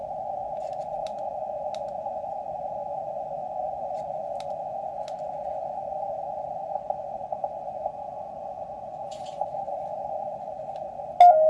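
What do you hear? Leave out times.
Receiver audio from a QRP Labs QMX+ transceiver tuned across the 15-metre band: steady band hiss through a narrow audio filter, with a few faint clicks.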